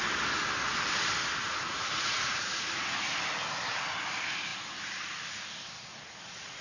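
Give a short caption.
The jet suit's small jet turbines, worn on the pilot's arms and back, run loudly with a rushing noise.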